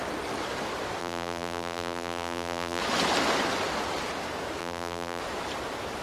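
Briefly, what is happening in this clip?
Gentle lagoon waves washing against the shore over a steady rush, with a few brief louder swells, two of them stronger than the rest.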